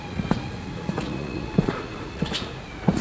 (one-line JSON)
{"title": "velbert, langenberg, hauptstrasse, gang durch altstadt", "description": "gang durch die altstadt von langenberg, mittags, kofsteinpflaster, enge gassen\nstarker an- und abstieg, zu beginn konversation über stadtgeschichte\nsoundmap nrw: social ambiences/ listen to the people - in & outdoor nearfield recordings", "latitude": "51.35", "longitude": "7.12", "altitude": "124", "timezone": "GMT+1"}